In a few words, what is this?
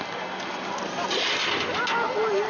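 human yell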